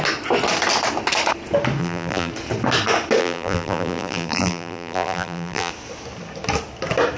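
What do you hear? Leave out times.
Small dogs biting and crushing an empty plastic bottle.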